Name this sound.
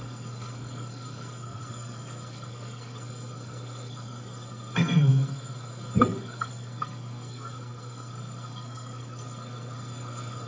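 electrical hum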